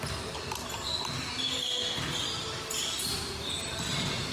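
Basketball game play in a gym: a ball bouncing on the court, a few sharp knocks, and short high squeaks of shoes on the floor, over distant voices in the hall.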